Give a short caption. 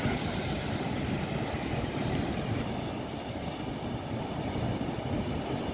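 Ocean surf breaking against a rocky shore.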